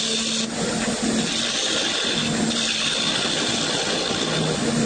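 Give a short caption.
Wood lathe spinning a silver maple box blank while a gouge hollows its inside: a steady rushing hiss of cutting.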